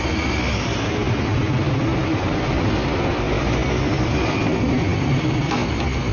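Steady drone of running machinery, a low hum under a faint high whine, with a single sharp click about five and a half seconds in.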